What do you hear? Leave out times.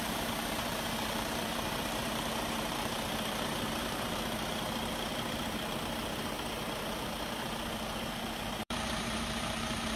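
Detroit DD13 inline-six diesel of a Western Star 4700SB dump truck idling steadily, heard up close at the open engine bay.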